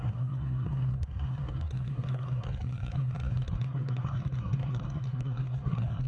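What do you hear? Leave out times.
Steady wind rush and road rumble on a bike-mounted action camera's microphone while riding a road bicycle at racing speed.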